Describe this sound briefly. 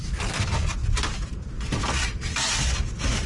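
Items being moved around in a camper's storage cabinet: irregular rustling of plastic, with light knocks and clicks as things are lifted and set down.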